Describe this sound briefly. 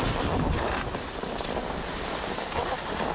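Skis hissing and scraping over groomed, packed snow while skiing downhill, with wind rushing over the camera's microphone.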